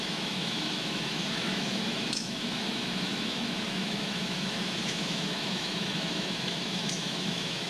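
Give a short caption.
Steady driving noise inside a car, played back from a videotape over courtroom speakers, with a few faint clicks.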